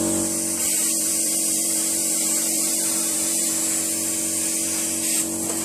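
Stahlwerk CT 520 P plasma cutter's hand torch cutting sheet steel along a straight-edge guide: a steady hiss of arc and air that starts about a second in and cuts off about five and a half seconds in, over a constant low hum.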